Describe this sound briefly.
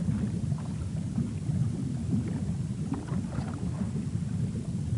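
Low, steady underwater rumble of moving water, with a few faint scattered clicks.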